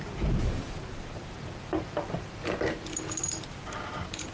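Handling noise of metal tools on a steel ski binding jig: a soft thump about half a second in, then a few light metallic clicks and clinks, one with a brief high ring.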